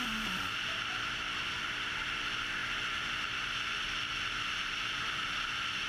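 Steady rush of wind over a helmet-mounted camera at road speed, with the single-cylinder engine of a Yamaha XT660X supermoto running evenly underneath.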